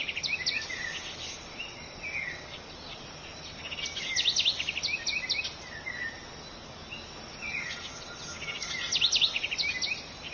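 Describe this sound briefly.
Forest ambience.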